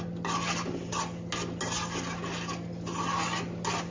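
A spoon stirring thin puri curry in a stainless steel pan, scraping against the metal in a run of irregular strokes, just after gram flour and water have gone in.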